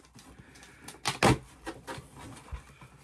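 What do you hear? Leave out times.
Cardboard shipping box being slit open with a small knife and its flaps pulled up.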